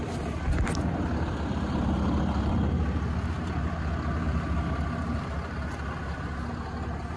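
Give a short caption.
Diesel truck engine idling steadily.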